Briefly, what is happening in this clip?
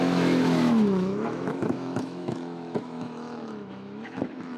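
Rally car engines at full stage pace, several cars passing in turn. Each one revs hard and climbs through the gears as it powers out of a corner, the pitch rising and dropping back at every shift. The first pass is the loudest, and the later ones are fainter.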